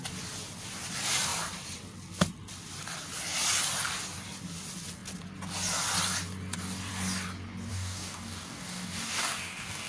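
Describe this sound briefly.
Hands mixing and squeezing wet crumbled charcoal in a tub.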